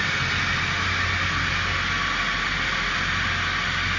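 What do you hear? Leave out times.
Class 180 Adelante diesel multiple unit, with its underfloor Cummins diesel engines, pulling into a station under a trainshed roof and slowing to a stop. A steady low engine hum runs under wheel clicks over the rail joints, and a high hiss from the brakes comes and goes in long stretches.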